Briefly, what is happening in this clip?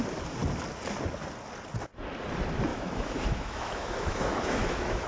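River water rushing and splashing around a kayak, with wind buffeting the microphone.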